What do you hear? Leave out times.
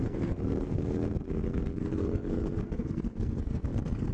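Motorcycle engine running at road speed under a thick rush of wind and road noise, heard from the rider's seat.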